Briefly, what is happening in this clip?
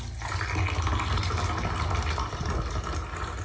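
Boiling water poured in a steady stream from an electric kettle into a drain opening, splashing and trickling down the pipe. It is the hot-water flush that follows a baking soda and vinegar treatment of a hair-clogged drain.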